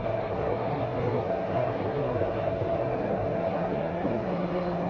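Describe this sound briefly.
Boeing 737 jet engines running at idle as the airliner taxis slowly past, a steady rushing sound.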